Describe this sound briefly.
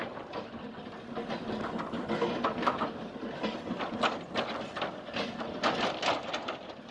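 Kubota M6040SU tractor engine running as it moves over rough grassy ground with a trailer hitched on, under a lot of irregular clattering and crackling.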